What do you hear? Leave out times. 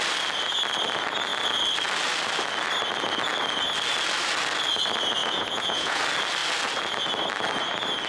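Consumer fireworks going off in quick succession: dense crackling and pops, with a steady high whistle running through the whole stretch.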